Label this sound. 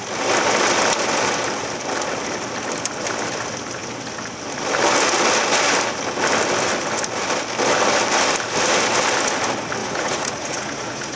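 rain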